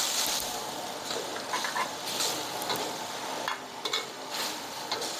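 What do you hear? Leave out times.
Steel ladle stirring and scraping a wok of gravy over a high gas flame, with repeated clinks against the wok and a steady hiss from the simmering liquid and burner underneath. Cornstarch slurry and water are being stirred in to thicken the gravy.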